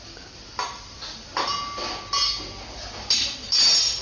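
Small stainless-steel pots, cups and utensils clinking and clattering together as a toddler handles them. There are about five knocks, one leaving a short metallic ring.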